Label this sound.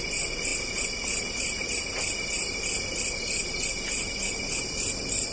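cricket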